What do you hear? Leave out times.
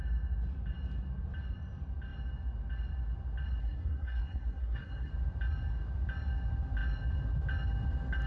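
A GE Dash 9-40CW diesel locomotive running light.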